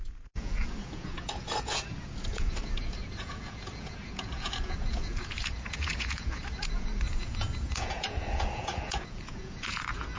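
Feuerhand 276 hurricane oil lantern being handled for lighting: scattered light metallic clinks and rattles from its wire frame and globe lift, with several sharp clicks spread through, over a low steady rumble.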